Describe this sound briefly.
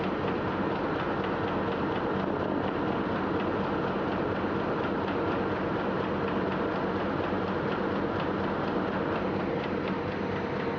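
Heidelberg Speedmaster XL 106-8-P press with its CutStar reel sheeter running in production: a steady, loud mechanical din.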